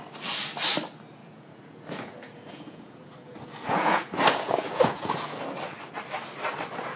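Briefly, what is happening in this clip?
Inflated 6-inch latex balloons being twisted and pressed together by hand.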